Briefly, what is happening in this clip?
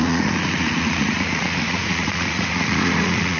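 Daihatsu Taft 4x4's engine pulling through a fast-flowing flooded river, over the steady rush of the water.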